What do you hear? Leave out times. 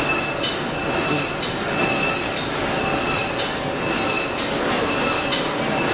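Overhead poultry shackle conveyor and automatic cut-up machinery running: steady metallic clattering with regular clicks and a high steady whine.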